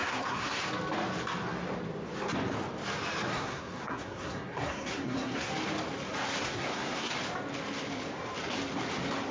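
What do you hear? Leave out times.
A knife or cleaver striking and chopping coconuts.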